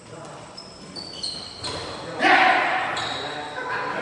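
Badminton rally in a large hall: sharp racket-on-shuttlecock hits and short high shoe squeaks on the court, then a loud shout about halfway through.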